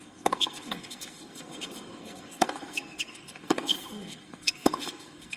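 Tennis rally on a hard court: sharp pops of racquets striking the ball and the ball bouncing, about one a second, with short squeaks of court shoes between the shots.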